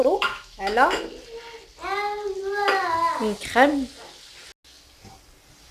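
Melted butter and flour sizzling as they are stirred together with a wooden spatula in a nonstick frying pan, cooking into a roux for a white sauce. A voice speaks over it in the first four seconds.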